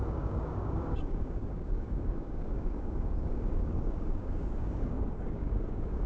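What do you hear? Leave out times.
Steady rush of wind and road noise from a KTM 390 Adventure motorcycle at riding speed, heaviest in the low end.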